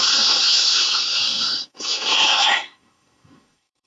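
A person breathing audibly while holding a yoga pose: one long, hissy breath of about two seconds, then a shorter breath after a brief pause.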